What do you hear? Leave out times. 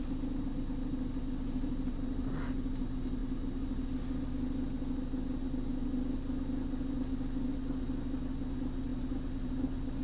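Car engine idling, heard from inside the cabin as a steady low hum.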